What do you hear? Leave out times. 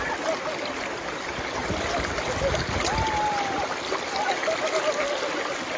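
River current rushing and splashing over a shallow riffle, heard from a camera held right at the waterline so the water laps close against it. A steady, even rush with no breaks.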